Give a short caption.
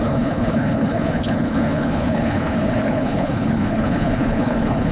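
Steady cabin noise of a car driving slowly: engine and tyre noise heard through closed windows, with a few faint ticks.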